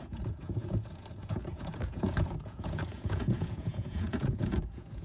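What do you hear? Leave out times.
Irregular light taps, knocks and scraping as a fiberglass glow rod drags a flexible foil duct through tight wooden attic framing.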